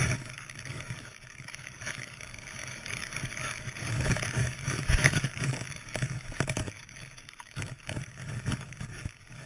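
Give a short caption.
Skis hissing through deep powder snow, with the rush of air over a moving camera's microphone and irregular thumps and bumps as the skier turns.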